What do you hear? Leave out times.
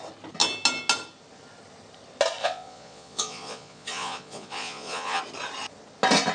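A ladle stirring and scraping thick tomato masala frying in a metal pot on the stove. Sharp metal clinks come now and then.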